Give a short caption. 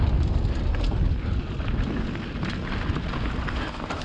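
Mountain bike rolling fast down a gravel and dirt singletrack: wind rumbling on the microphone, with tyres crunching over stones and the bike rattling in many short clicks.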